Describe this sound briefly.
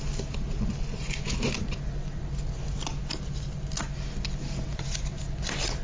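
Paper crafting handling: about a dozen short, crisp paper rustles and crackles scattered irregularly, as small cardstock pieces are peeled and pressed in place on a card.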